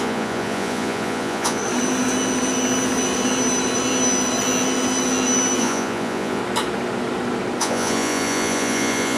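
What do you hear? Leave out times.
Power wheelchair seat-tilt actuator motor running with a steady hum. It runs in three stretches.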